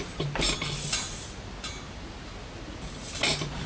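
A few sharp clicks and knocks of objects being handled: one about half a second in, a lighter one about a second in, and the loudest near the end.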